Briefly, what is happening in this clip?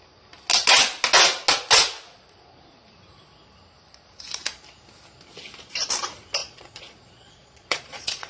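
Packaging crinkling and rustling as it is handled, in irregular bursts with short quiet gaps between them.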